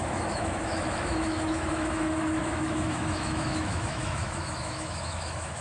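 Steady low rumble of outdoor background noise, with a single held humming tone that fades out about five seconds in.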